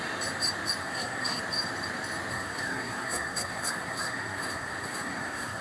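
Light, irregular metallic clicks and clinks as the steam pressure reducing valve's spring, plate and bowl cover are fitted and handled. They fall over the first four seconds or so, with a few more about a second later, over a steady background rushing noise.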